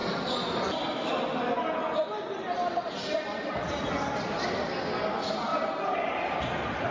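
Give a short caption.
A basketball dribbled on an indoor court under the steady chatter of spectators in a reverberant gym.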